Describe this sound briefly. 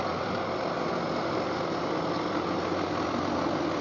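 1976 John Deere 450-C crawler bulldozer's diesel engine running steadily under load as the blade pushes a pile of dirt and rock.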